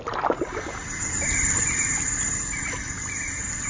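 A little water splashing in the first moment, then rainforest ambience: a steady high-pitched insect drone with faint scattered chirps.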